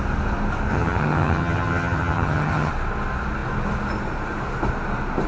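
Steady low rumble and hum of an underground metro station platform, with a louder low swell about one and a half seconds in.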